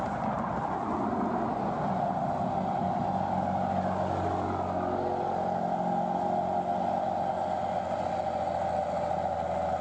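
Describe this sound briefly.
Loaded diesel trucks labouring uphill with a steady whining note.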